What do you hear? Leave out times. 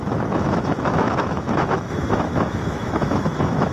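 Wind buffeting the microphone of a camera riding on a moving vehicle at road speed, mixed with road and engine noise.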